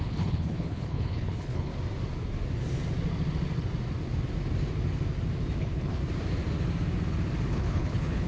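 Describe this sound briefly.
Slow, dense road traffic of motorcycles and container trucks.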